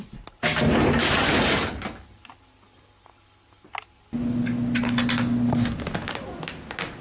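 A loud bang and rattle of a wooden door about half a second in, lasting over a second. Later, a low steady hum with light scattered clicks.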